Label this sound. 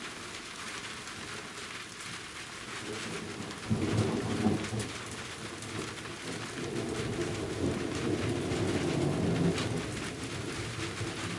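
thunderstorm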